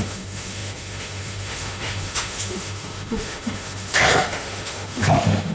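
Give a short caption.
Scouring sponge scrubbed back and forth over a soapy stainless steel sink, a continuous scratchy rubbing.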